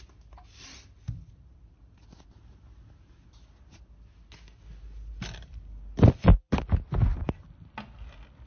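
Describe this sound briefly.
Handling noise from an Olympia SM2 portable typewriter: scattered scrapes, rustles and single mechanical clicks.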